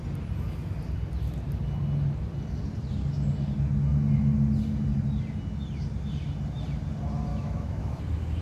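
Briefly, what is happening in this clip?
Heavy diesel engine idling steadily, a low rumble with a hum that swells slightly now and then, from the standing container freight train's locomotive.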